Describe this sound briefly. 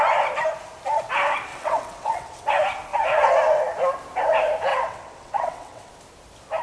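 Rabbit beagles baying in irregular bursts of barks, hounds giving tongue while running a rabbit's trail.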